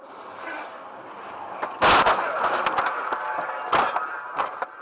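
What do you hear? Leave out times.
Car crash recorded by a dashcam inside the car: rising road noise.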